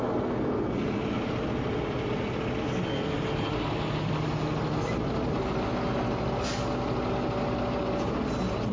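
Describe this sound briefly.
Heavy tow trucks' diesel engines idling steadily, a constant low drone.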